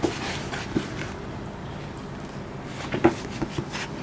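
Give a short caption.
A paperback manga omnibus and its paper dust jacket handled by gloved hands: scattered light taps and clicks.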